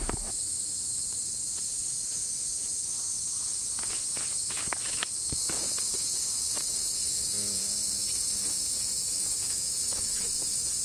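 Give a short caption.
A dense, steady, high-pitched insect chorus.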